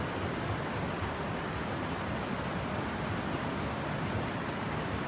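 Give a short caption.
A shallow, rocky river rushing over stones in rapids: a steady, even rush of water with no change.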